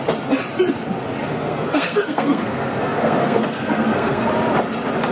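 Passenger coaches of a departing train rolling slowly, heard from alongside the carriage: a steady running rumble with irregular knocks and clatter from the wheels and coach.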